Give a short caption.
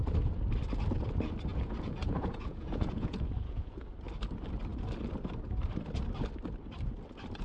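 Cube Stereo 120 Race 29 full-suspension mountain bike rattling down a rough dirt trail: tyres on dirt and roots, chain and frame clattering in a steady stream of small knocks over a low rumble.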